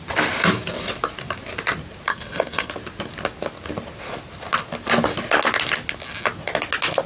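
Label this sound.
plastic packaging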